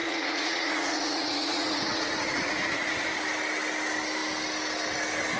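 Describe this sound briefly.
Sun Joe electric pressure washer running steadily while its foam cannon sprays soap foam: a constant motor hum under the hiss of the spray.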